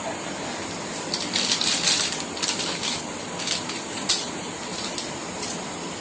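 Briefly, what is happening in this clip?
A plastic-foil sachet of Eno fruit salt being handled and torn open.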